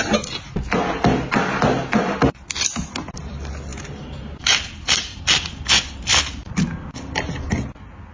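Food-preparation handling sounds: two runs of about half a dozen sharp knocks or clicks, one starting about a second in and one about four and a half seconds in, each lasting under two seconds.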